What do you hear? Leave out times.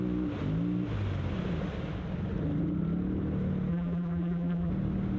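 ATV engine held at high revs.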